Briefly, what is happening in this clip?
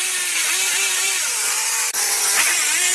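Chainsaw running continuously while cutting into a wooden log.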